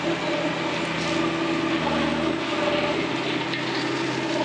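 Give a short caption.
John Deere 1025R compact tractor's three-cylinder diesel running steadily under load, driving an offset flail mower that thrashes through blackberry vines and brush.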